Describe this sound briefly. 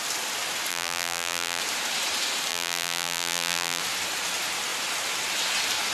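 Thunderstorm rain falling steadily.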